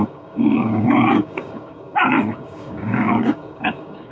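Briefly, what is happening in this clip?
Puppies growling and yipping in play: a string of short growls.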